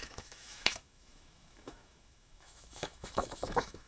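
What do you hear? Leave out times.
Cardboard and paper packaging handled: a collector's edition box and slipcase slid apart and their contents taken out, with rustling, scraping and scattered light taps.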